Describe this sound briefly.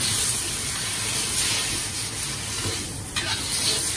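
Noodles and shredded cabbage sizzling in a carbon-steel wok as a ladle and spatula stir and toss them, over the steady low roar of a high-heat gas wok burner.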